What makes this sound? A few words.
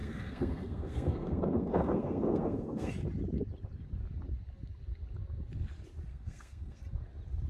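wind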